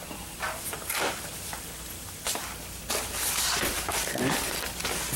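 Handling noise from a handheld camera being carried: scattered soft knocks and rustles, a few seconds apart.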